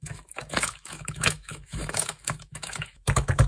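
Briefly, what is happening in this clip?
Hands squeezing and pressing a bubbly clear green slime: rapid crackling clicks and pops in runs, with short pauses between them.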